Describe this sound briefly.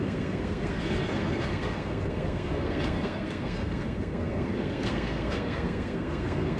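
Freight cars of a long train rolling past close by: a steady rumble of steel wheels on rail with repeated clickety-clack over the joints, and faint high wheel squeal at times as the cars take the curve.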